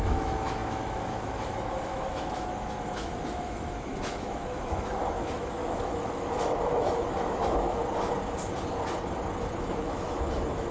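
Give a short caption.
A JR East E231-500 series electric commuter train running between stations, heard from inside the car: steady humming tones from the traction motors over a low rumble of the wheels, with frequent clicks and knocks as the wheels pass rail joints.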